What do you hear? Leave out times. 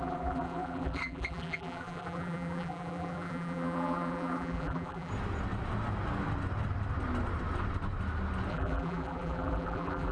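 BMW M3 E92 GT4's V8 engine heard from inside the cabin, its pitch climbing and dropping repeatedly as it revs and shifts while the car slides on cold tyres, with tyre squeal.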